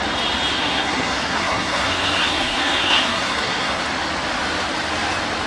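Steady low rumble of an approaching ALCO WDM-3A diesel locomotive under the general noise of a crowd on the track, with two short, high-pitched horn blasts in the first half, each about a second long.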